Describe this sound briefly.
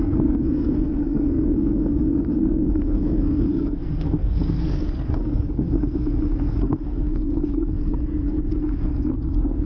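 Strong wind rumbling on the microphone of a camera on a moving bicycle.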